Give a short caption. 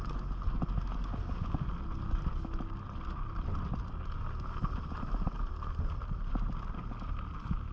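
Mountain bike ridden along a dirt singletrack: a steady rumble of tyres on dirt and stones, with irregular small rattles and clicks from the bike over bumps, and wind buffeting the microphone.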